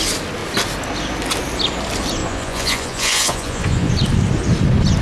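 Small birds chirping in short calls, with footsteps on sandy ground and a louder scuff about three seconds in, then a low rumble near the end.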